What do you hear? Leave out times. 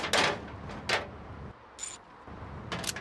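A car transporter being unloaded: a series of sharp metal clanks and knocks.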